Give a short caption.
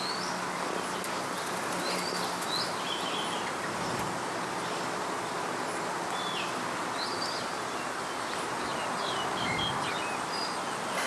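Outdoor garden ambience: small birds chirping briefly here and there over a steady background hiss.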